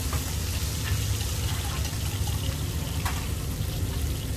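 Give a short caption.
Oil sizzling on a hot pan as mussels in batter fry crisp for hoi tod, a steady hiss with a few small clicks, over a steady low hum.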